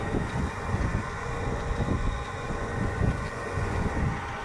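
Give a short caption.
Massey Ferguson 399 tractor running, heard from inside its cab: a steady engine and transmission whine over constant rattling and knocking.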